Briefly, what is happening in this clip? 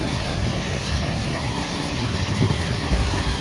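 South Fork Stillaguamish River in record flood, its whitewater rapids rushing in a steady, heavy wash of noise.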